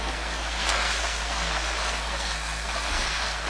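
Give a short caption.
Water sloshing and splashing as young elephant bulls wade and push through a muddy waterhole, heard as a steady rushing noise with a few brief stronger splashes.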